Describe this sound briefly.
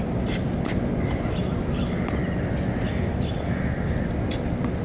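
Tennis ball hit with a racket and bouncing.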